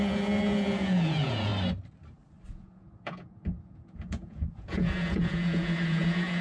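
Handheld electric drill motor running steadily, then winding down in pitch and stopping about one and a half seconds in. A few clicks and knocks follow, and the motor starts up again about four and a half seconds in and runs steadily.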